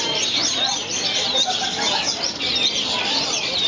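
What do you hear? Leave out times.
Caged long-tailed shrikes (cendet) singing all at once in a dense, unbroken chatter of chirps and calls, with a faint murmur of voices beneath.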